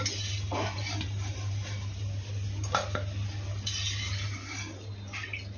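Steel slotted skimmer scraping and clicking against an iron kadhai as fried dough balls are lifted out of the hot oil onto a steel plate, with a few sharp clinks and a faint sizzle of the oil, over a steady low hum.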